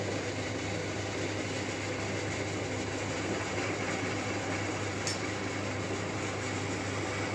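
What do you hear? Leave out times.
Metal lathe running steadily while turning a steel shaft down to a bearing size, a constant low hum under the machine's running.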